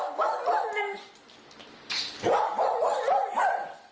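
An animal's short yelping calls, several in quick succession near the start and another run from about two seconds in.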